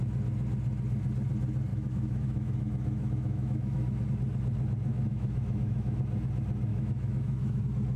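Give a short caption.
1981 Chevrolet Camaro Z28's V8 exhaust at a steady idle, loud and even.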